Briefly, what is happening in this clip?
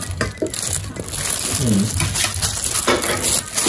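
Plastic-gloved hand scooping and tossing wet chopped chives in a plastic colander, a soft, irregular rustling and crinkling with light clicks.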